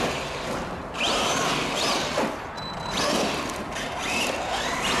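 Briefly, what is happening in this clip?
Electric RC monster truck being driven hard on dirt: the motor's high whine rises and falls with the throttle over tyre and dirt noise.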